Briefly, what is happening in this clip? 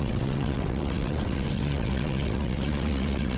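Off-road 4x4's engine running steadily while driving a dirt track, heard in the open, roll-caged cab.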